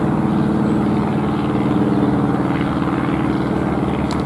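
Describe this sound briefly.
Light single-engine propeller plane flying overhead, its engine and propeller making a steady, even drone.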